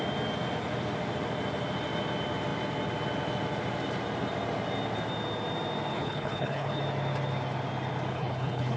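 Truck's diesel engine running steadily, heard from inside the cab, mixed with road and tyre noise. A low engine drone grows louder about six and a half seconds in.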